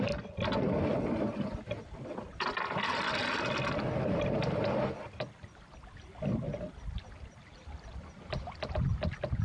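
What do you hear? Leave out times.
Canoe being paddled on a creek: scattered knocks and light splashes of the paddle.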